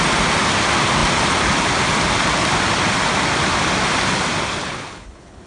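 Steady outdoor rushing noise with a fluttering low rumble. It fades out about four and a half seconds in, leaving a much quieter background.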